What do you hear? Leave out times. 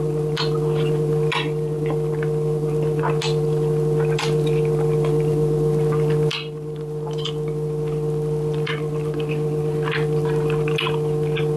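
Mukbang eating sounds: many short, sharp clicks and smacks from chewing and from fingers picking apart tilapia cooked in coconut milk.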